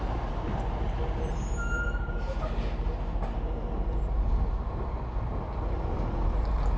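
Semi truck's diesel engine running at low speed while backing a trailer, a steady low rumble. A brief faint squeak sounds about one and a half seconds in.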